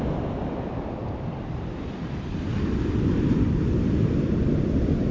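Sea surf washing onto a sandy beach, with wind buffeting the microphone; the wash eases slightly and swells again about two and a half seconds in.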